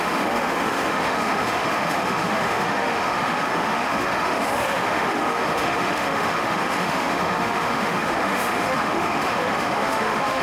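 JR Central 211 series 5000-subseries electric multiple unit running steadily at speed, heard from inside the front car: an even rumble of wheels on rail with a thin steady high tone held throughout.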